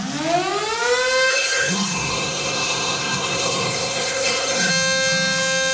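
Spindle motor of a desktop PCB-milling CNC machine spinning up: a faint whine that rises quickly in pitch, then settles into a steady high whine about a second in as the trace-isolation milling begins. A faint lower hum joins about one and a half seconds in.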